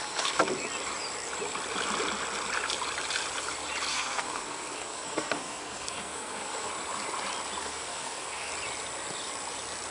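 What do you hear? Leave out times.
Lakeside outdoor ambience: a steady hiss with faint high insect chirring, and a few short knocks.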